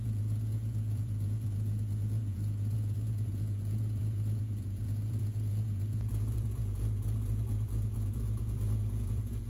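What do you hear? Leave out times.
The V8 of a 1973 Camaro restomod running through a three-inch Hooker Blackheart exhaust, with a steady deep note.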